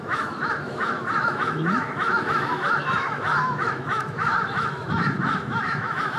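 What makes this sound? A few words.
bird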